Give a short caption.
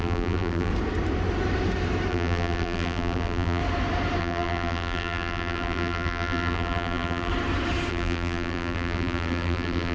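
Scania 770S V8 diesel engine running, heard from inside the truck's cab as a steady low rumble.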